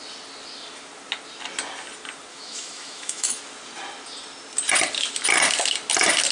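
Small metallic ticks and clicks of hand tools and parts being handled on a Tamiya TGX nitro RC car's engine, with its glow plug being taken out. About five seconds in comes a run of louder, sharper metallic clatter.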